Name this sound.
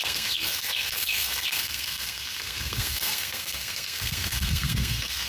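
rustling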